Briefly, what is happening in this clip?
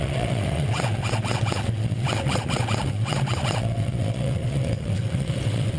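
Steady low rumble from a GoPro Hero HD's microphone, muffled inside its sealed case.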